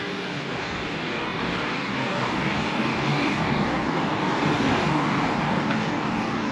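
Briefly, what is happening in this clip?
Street traffic.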